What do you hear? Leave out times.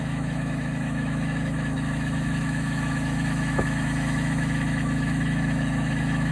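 Swing-blade sawmill's engine running steadily at a constant speed during a cut.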